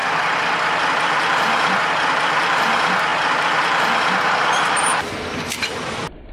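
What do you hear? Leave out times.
Steel train wheels rolling over plastic toys on the rail and crushing them: a sharp crack.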